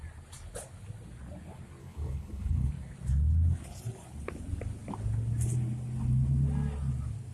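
Off-road 4x4's engine revving in deep surges, loudest about three and a half seconds in, then held at a steadier rev for a couple of seconds near the end.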